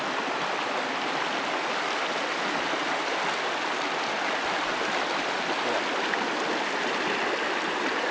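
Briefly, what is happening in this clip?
Shallow mountain river flowing over rocks: a steady rush of running water.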